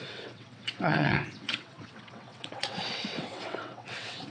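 Close eating sounds of people eating rice and curry by hand: wet chewing, lip smacks and small clicks, with one brief loud voice sound about a second in.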